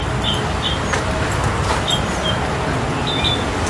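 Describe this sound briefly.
Small birds chirping: many short, high chirps repeating.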